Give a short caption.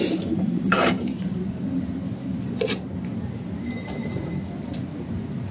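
Wood fire crackling in clay stoves, with a few sharp knocks and clinks of cookware being handled at the stove.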